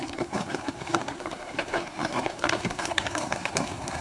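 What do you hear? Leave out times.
Mountain bike tyres crunching and rattling over loose gravel and stones, with a rapid patter of small clicks.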